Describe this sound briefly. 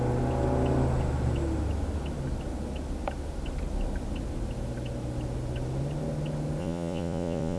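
Car engine and road rumble heard from inside the cabin, the engine's pitch holding, rising and sliding down as the car pulls up a long climb. A faint regular ticking runs underneath.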